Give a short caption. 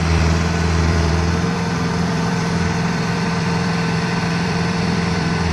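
Mahindra Arjun Novo 655 4×4 tractor's diesel engine working under load.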